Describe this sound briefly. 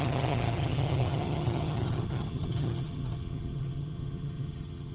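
Shoreliner passenger coaches rolling past close by, a steady low rumble with wheel and rail noise.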